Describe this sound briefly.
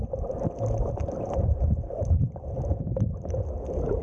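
Underwater ambience picked up by a camera on a coral reef: a steady hum with continual crackling clicks and irregular muffled low thumps.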